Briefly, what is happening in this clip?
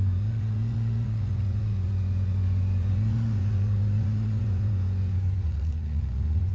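Quad (ATV) engine running at low speed, its pitch stepping up and down again and again with the throttle.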